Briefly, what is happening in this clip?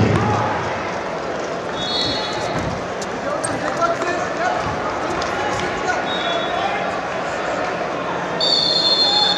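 Wrestling-arena ambience in a large hall: a steady bed of indistinct voices from coaches and spectators, with occasional thuds from the wrestlers' feet and bodies on the mat.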